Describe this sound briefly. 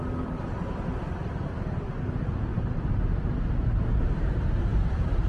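Riding on a motorcycle through city traffic.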